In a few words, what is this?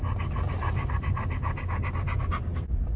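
dog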